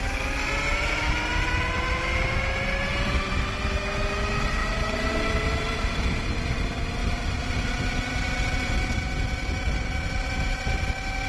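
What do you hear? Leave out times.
2009 Zero MX electric motorcycle's motor and chain drive whining under acceleration, geared with a 22-tooth sprocket.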